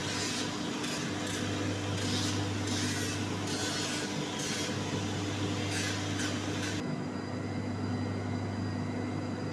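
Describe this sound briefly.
TIG welding on a pipe joint: a steady electrical hum.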